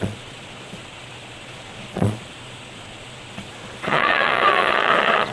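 A cordless drill runs steadily for about a second and a half, driving a hex-drive threaded insert into a piece of wood, and stops abruptly. Before that there are small clicks at the start and a single knock about two seconds in.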